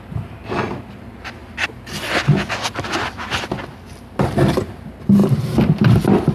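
Handling noise of the camera and hands over a wooden tabletop: irregular clicks, knocks and rubbing, with the loudest knocks coming in a cluster a little past halfway.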